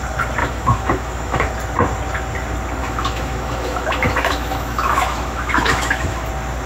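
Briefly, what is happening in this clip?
Wooden spoon stirring a homemade caustic-soda polishing gel in a plastic bucket as the mixture thickens. Faint, irregular slopping of the liquid with scattered light knocks of the spoon against the bucket.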